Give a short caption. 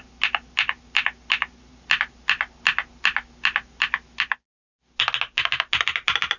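Typing on a KiiBOOM Phantom 81 V2 mechanical keyboard with KiiBOOM Crystal linear switches, a PC plate and a gasket-mounted acrylic case.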